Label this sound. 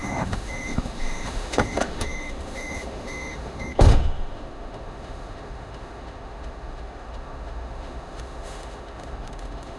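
car door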